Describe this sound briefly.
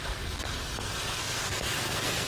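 Tyres of passing vehicles hissing on a rain-wet road, in two swells.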